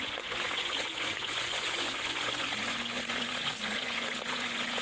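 Meat sizzling steadily in a hot frying pan over a campfire, frying on its bottom layer of oil-coated stones, with fine crackling through the hiss.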